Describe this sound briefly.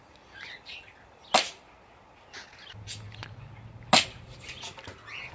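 Glock-style BB pistol firing single shots, each a sharp crack.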